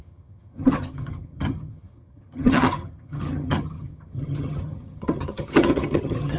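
Rummaging in a low kitchen cupboard: a string of knocks and clatters as the cupboard door and the cookware inside are moved about, busiest near the end.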